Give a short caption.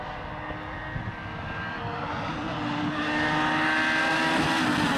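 Volkswagen Polo rally cars racing past one after another, their engines revving hard and falling back with each gear change and lift.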